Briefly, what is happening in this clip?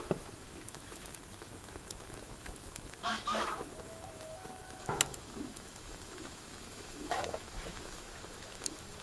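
Spoonfuls of minced meat and bean sauce dropped onto cooked rice in a pot: a few faint, soft plops and a click, with faint bird calls in the background.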